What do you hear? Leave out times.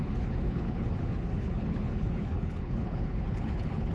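Airbus A380 cabin noise in cruise flight: a steady low drone with a few faint clicks.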